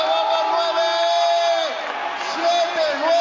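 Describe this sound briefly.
A man's voice speaking continuously, an excited live commentary with some long drawn-out notes.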